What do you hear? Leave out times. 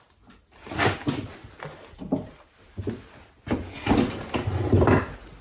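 Tools and small parts being picked up, rummaged through and set down on a wooden workbench: irregular bursts of clattering and knocks.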